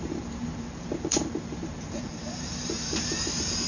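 A 20 GB Maxtor hard drive spinning up on power alone: a sharp click about a second in as its power connector is pushed home, then a faint high whine that rises in pitch and grows louder from about two and a half seconds in as the spindle motor comes up to speed.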